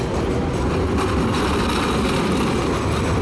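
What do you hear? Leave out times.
ABB Eurotram electric low-floor tram passing close by, a steady rumble of its wheels on the street-running rails.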